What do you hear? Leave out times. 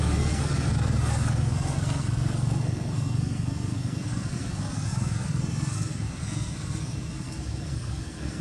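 Steady low rumble of road traffic, swelling and easing a little as vehicles pass.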